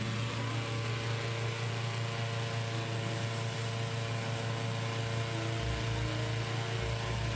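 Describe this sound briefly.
Hot-air balloon propane burner firing continuously into the envelope during hot inflation, over a small petrol-engined inflator fan running steadily.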